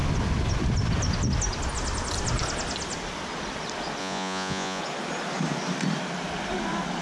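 Wind buffeting the microphone over the steady rush of a shallow creek, the gusts dying down about three or three and a half seconds in. Between about a half and two and a half seconds in, a small bird sings a quick series of high chirps that speeds up into a trill.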